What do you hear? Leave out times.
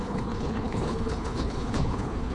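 An old double-decker bus's engine running while the bus is under way, heard from inside.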